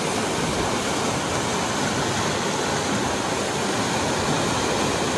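Steady rush of turbulent whitewater in Big Spring's outflow, the spring's water churning over rocks.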